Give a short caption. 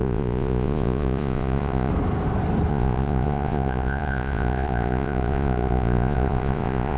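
Rental kart's four-stroke engine heard from onboard while lapping, its note rising and falling with the throttle through the corners, over steady wind noise.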